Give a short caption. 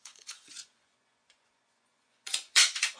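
Short crinkly rustles and light clicks of a plastic penny sleeve and trading cards being handled, in several separate clusters with quiet gaps.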